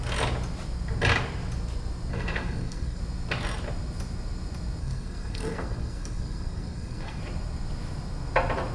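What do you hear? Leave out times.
Irregular metal clicks and knocks from hand-tool work on a granite vanity's adjustable leg support as it is set for height.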